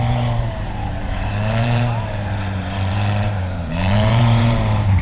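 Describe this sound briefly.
Turbocharged 1.5-litre Honda Accord engine (Viking 195) with a reduction gearbox, driving the propeller of a light STOL aircraft on low approach.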